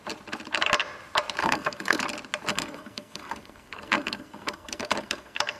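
Irregular clicks, knocks and scraping of hands working a lawnmower's wheel and axle parts, several sharp taps a second with rubbing between them.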